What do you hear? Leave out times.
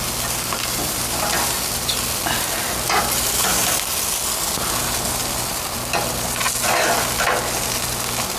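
Yogurt-marinated chicken drumsticks sizzling steadily on a hot gas grill, with scattered sharp clicks of metal tongs on the grates as the pieces are turned.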